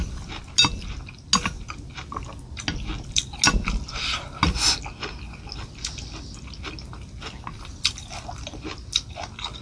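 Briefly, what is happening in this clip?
Close-miked eating sounds: wet chewing and biting of a tomato wedge, noodles and a fish cake ball, with small sharp mouth clicks throughout.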